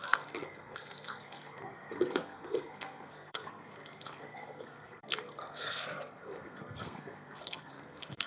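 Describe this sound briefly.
A person eating fish biryani by hand: chewing and mouth sounds coming in short, irregular bursts.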